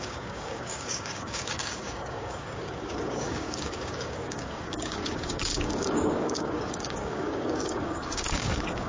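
Light rustling and scratching as a gray squirrel scrambles onto the log perches of a bird feeder, with a short sharp knock about five and a half seconds in and a louder scraping thump about eight and a half seconds in.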